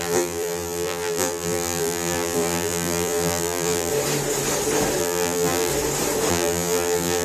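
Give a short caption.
Tacx Neo 2T direct-drive smart trainer running under a pedalling rider: a steady motor whine with a low rumble underneath.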